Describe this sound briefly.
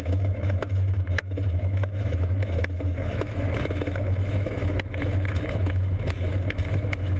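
Road rumble and wind buffeting picked up by a GoPro camera mounted on a moving bicycle's seat post.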